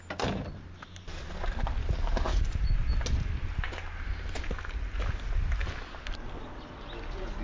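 A vintage car's door shuts with one sharp thump under half a second in, followed by a few light clicks. From about one and a half seconds in, a loud, uneven low rumble covers the rest.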